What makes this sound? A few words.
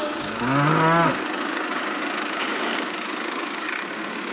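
tractor engine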